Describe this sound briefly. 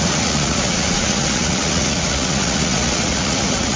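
Nissan 350Z's VQ35 V6 under hard acceleration, heard from inside the cabin.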